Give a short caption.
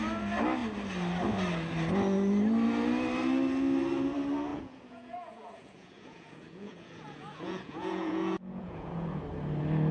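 Rally cars run one after another on a tarmac stage. Their engines rev up hard and drop back over and over through gear changes and corners. Among them are a red Volvo 900-series saloon and a white Opel Kadett E hatchback.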